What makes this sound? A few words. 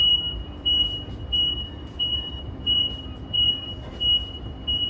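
backup alarm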